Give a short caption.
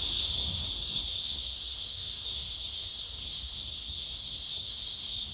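Male cicada singing.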